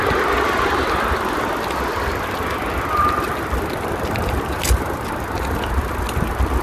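Bicycle rolling over asphalt: steady tyre and wind rumble, with a short faint tone about three seconds in and a single sharp click a little past the middle.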